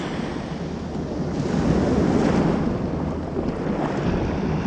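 Surf washing and breaking at the shoreline around a wading angler's legs, with wind buffeting the microphone. The wash swells about one and a half seconds in and eases off again.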